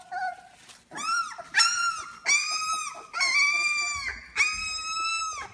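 Two-week-old Labrador puppies whining and crying: faint short squeaks at first, then from about a second in, a run of five or six high, drawn-out cries, each up to about a second long.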